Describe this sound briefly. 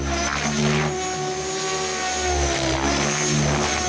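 Mikado Logo 700 electric RC helicopter flying 3D aerobatics: its rotor buzzes and swells, the pitch and loudness rising and falling as the manoeuvres load and unload it, over a high steady whine.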